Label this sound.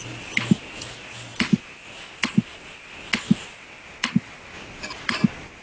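computer mouse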